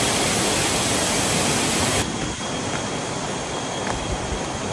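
Steady rushing hiss of a river running below in the jungle valley; about two seconds in it cuts abruptly to a quieter, thinner hiss.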